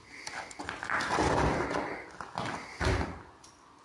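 A few knocks and bumps, the loudest a sharp thump about three seconds in.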